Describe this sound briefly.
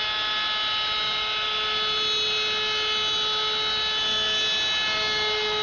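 Handheld router fitted with a flush trim bit running at full speed, a steady high whine with the rush of the bit trimming hardwood face-frame overhang flush with the case edge.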